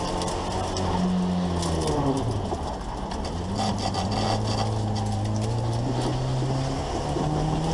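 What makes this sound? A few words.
car engine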